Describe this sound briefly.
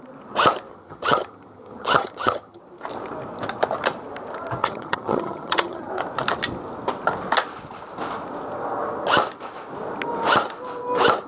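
Airsoft rifle firing single shots as sharp snapping pops.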